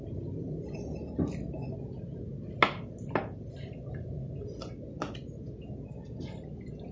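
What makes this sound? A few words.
glass clinking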